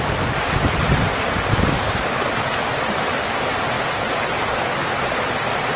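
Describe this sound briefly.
Icy river water running fast over rocks, a steady rush of splashing and gurgling.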